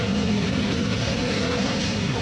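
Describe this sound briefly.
Heavy diesel engines of a Cat 340D L hydraulic excavator and a coal dump truck running steadily.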